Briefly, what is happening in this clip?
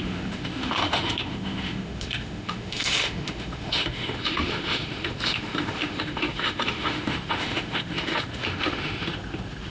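Close-miked chewing and crunching of crisp flatbread pizza, with irregular small clicks, crackles and wet mouth noises; a few louder crunches stand out among the softer chewing.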